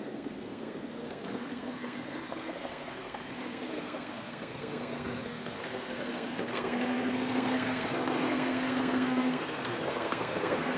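Model train running on the layout track: a steady electric-motor hum with the running noise of wheels on rail. The hum comes in about a second in and grows louder through the middle.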